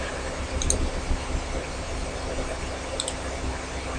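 Two faint computer mouse clicks, about a second in and again near the end, over a low steady hum of room tone.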